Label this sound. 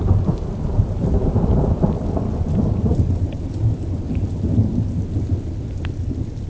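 thunderstorm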